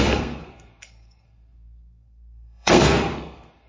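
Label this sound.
rifle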